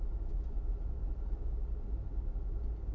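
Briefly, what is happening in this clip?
Steady low rumble of a moving Amtrak Empire Builder passenger train heard from inside the coach.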